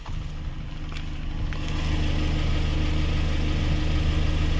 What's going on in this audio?
Sound effects > Other mechanisms, engines, machines
clip auto (6)
Auto, Toyota